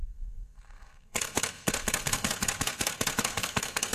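Gas-powered paintball marker firing a rapid string of about twenty shots, six or seven a second, starting about a second in and lasting about three seconds.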